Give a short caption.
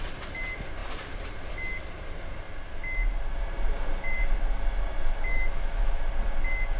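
Bedside patient monitor in an ICU giving its heart-rate beep.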